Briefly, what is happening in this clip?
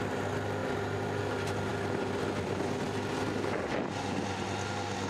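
Race car engine idling steadily with an even low hum.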